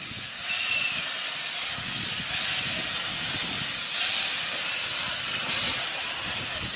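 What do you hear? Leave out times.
Narrow-gauge Hunslet 0-4-0 saddle-tank steam locomotive hissing steadily, steam escaping from its cylinder drain cocks as it pulls its train away, with the low rumble of the carriages rolling past.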